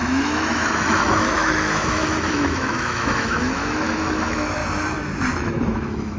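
Car engine pulling hard, its pitch climbing and dropping several times as the car accelerates and slows through a course, over loud tyre and road noise.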